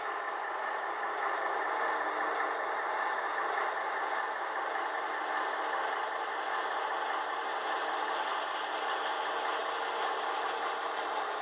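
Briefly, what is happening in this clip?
Tsunami sound decoders in an HO-scale B&O EMD E-unit pair playing diesel locomotive sound as the model passes.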